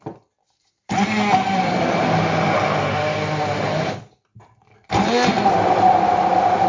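Hand-held immersion blender running in a plastic beaker, puréeing fruit with a little water. A few faint clicks come first, then the blender runs with a steady whine for about three seconds, stops for about a second, and starts up again.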